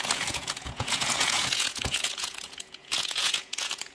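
Plastic crinkling and rustling as a hand rummages down inside a cereal box, between the plastic liner bag and the cardboard, to pull out a toy in a plastic packet. The crinkling is dense for the first two seconds, eases off, and comes back briefly near the end.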